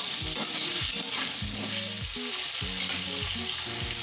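Fried potato cubes sizzling in oil in a metal kadai while a spatula stirs them, mixing in salt and turmeric. The spatula scrapes and knocks against the pan several times in the first second or so and again about three seconds in.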